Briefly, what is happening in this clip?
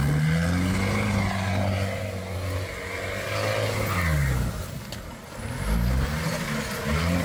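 Off-road jeep engine revving under load, its pitch rising and falling again and again as the throttle is worked.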